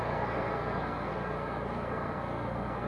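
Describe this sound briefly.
Steady road traffic noise, even and unbroken.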